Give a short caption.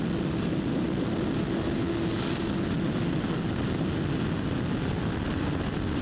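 Honda CBR1000RR Fireblade's inline-four engine running steadily at highway speed under heavy wind rush on the microphone.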